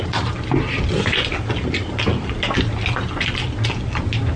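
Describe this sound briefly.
Wet chewing and lip smacking of two people eating sauce-covered chicken wings, with irregular short smacks and clicks as the meat is pulled off the bones.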